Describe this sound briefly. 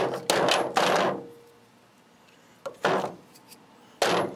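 Dead blow hammer tapping a bushing into a sway bar end link resting on a ribbed bed liner.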